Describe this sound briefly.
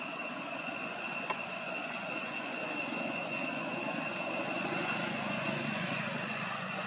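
A vehicle passing on the road.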